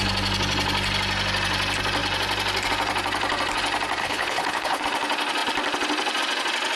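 Scroll saw running and cutting through a wooden board, the blade chattering up and down in a fast, even rhythm.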